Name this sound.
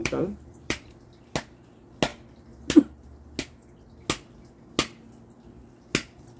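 plant stems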